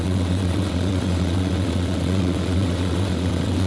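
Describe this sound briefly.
Light propeller aircraft's engine and propeller running steadily, heard from inside the cabin as a constant low hum with a noisy rush above it.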